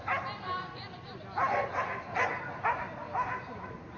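A dog barking repeatedly, a string of short, high barks about every half second.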